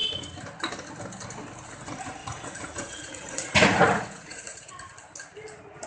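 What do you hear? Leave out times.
Sewing machine stitching in short runs, with cloth rustling as the fabric is pushed and turned.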